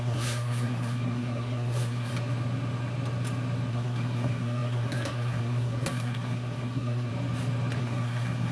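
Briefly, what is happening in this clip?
Steady low hum of a kitchen range hood fan, with scattered short crackles and rustles as dry instant noodles are broken by hand out of a plastic bag into a pot.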